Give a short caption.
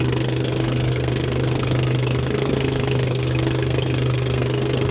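Engine of a motorized outrigger boat running steadily under load while towing a banana boat, its pitch wavering slightly now and then, over a steady hiss of wake and wind.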